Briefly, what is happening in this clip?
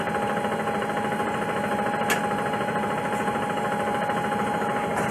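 Cummins C Gas Plus natural-gas inline-six of a 2006 Orion VII CNG transit bus idling steadily, with a constant whining tone over the engine note.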